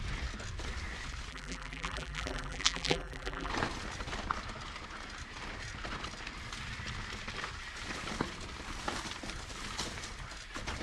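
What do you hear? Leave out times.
Mountain bike descending a rough dirt singletrack at speed. A steady low rumble of wind buffets the microphone, with frequent sharp clicks and knocks as the bike rattles over bumps and ruts.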